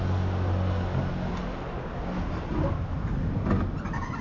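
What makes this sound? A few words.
traffic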